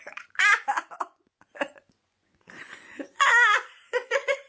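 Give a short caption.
A girl laughing.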